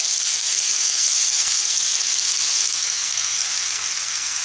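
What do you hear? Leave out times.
N-gauge model train running on plastic viaduct track.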